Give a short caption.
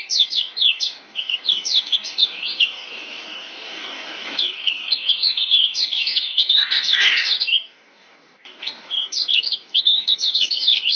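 Kecial kuning (Lombok yellow white-eye) singing long runs of fast, high twittering notes.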